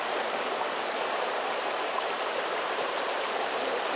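Small mountain creek flowing and splashing over rocks in little cascades, making a steady rush of water.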